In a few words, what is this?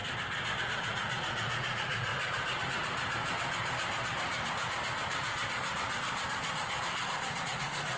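steam locomotive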